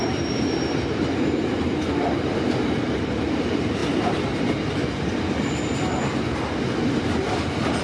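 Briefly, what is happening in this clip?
Container wagons of a long intermodal freight train rolling past, a steady rumble of wheels on rail.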